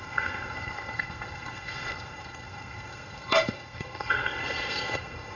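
Pond water trickling and pouring in the background, with one sharp knock, the loudest sound, a little past halfway and a short rush of noise just after it.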